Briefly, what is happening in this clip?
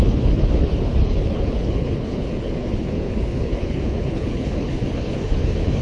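Wind rumbling on the camera microphone over the steady wash of ocean surf breaking on a sandy beach.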